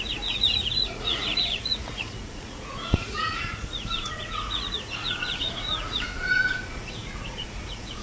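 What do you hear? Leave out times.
Month-old deshi chickens peeping faintly.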